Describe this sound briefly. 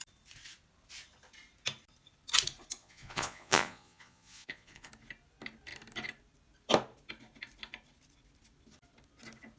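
Irregular metallic clinks, taps and knocks of hand tools and loose parts against the rusty housing of a drill press head being dismantled, with a few louder knocks among them.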